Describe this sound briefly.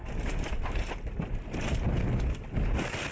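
Car crashing off the road into trees and brush: a loud, continuous crunching and scraping, full of sharp snaps as branches break against the body.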